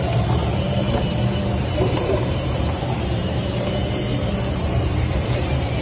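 Small electric gear motors of a micro:bit tracked robot running steadily, a low hum under an even hiss.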